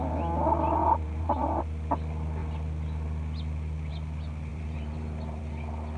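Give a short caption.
Domestic hens clucking and calling in short bouts, with a quick run of clucks late on, over a steady low hum.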